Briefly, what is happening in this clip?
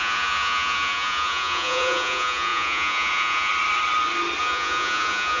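DeWalt variable-speed rotary buffer running steadily with a white foam pad, polishing rubbing compound into fresh paint on a motorcycle fuel tank; a steady high motor whine.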